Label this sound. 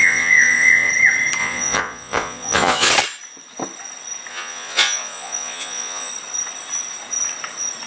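hand saw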